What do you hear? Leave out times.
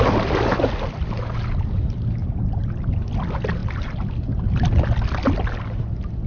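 Wind buffeting the microphone over water sloshing around a kayak, with scattered splashes.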